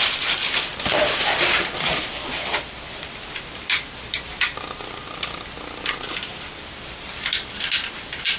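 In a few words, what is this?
plastic toy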